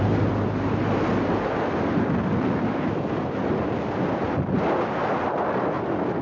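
Wind rushing over the microphone of a moving vehicle travelling along a road, with road noise beneath it: a steady, loud rush with small swells.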